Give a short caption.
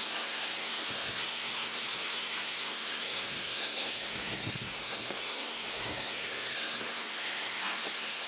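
Tall, narrow waterfall plunging down a rock face: a steady, even rush of falling water.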